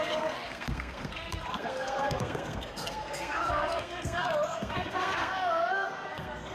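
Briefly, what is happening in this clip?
Basketball game sounds on an indoor hardwood court: a ball bouncing on the floor amid voices calling out across the court, with several brief breaks where the sound jumps between moments of play.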